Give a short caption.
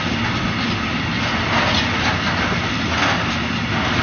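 Empty container flat wagons of a freight train rolling past, their wheels clicking over the rail joints in quick uneven runs over a steady rumble.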